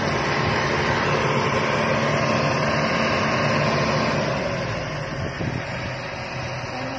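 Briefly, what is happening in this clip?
Kobelco SK200 tracked excavator's diesel engine running steadily with a wide, even machine noise over it.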